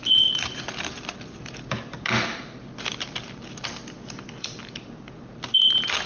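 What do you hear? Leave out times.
Crinkling and rustling of plastic foil toy wrapper bags being handled.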